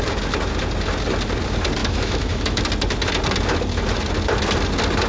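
Steady, low-level noise with many faint scattered ticks and crackles, like light rain on a surface.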